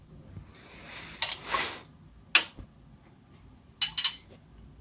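A short pour of liquor into a glass blender jar, then a sharp knock and two quick glassy clinks as the bottles and shot measure are handled.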